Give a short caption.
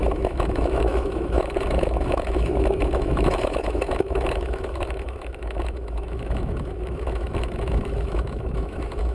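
Mountain bike ridden along a dry dirt trail: tyres rolling over packed dirt with occasional small rattles from the bike, under steady wind rumble on the camera's microphone.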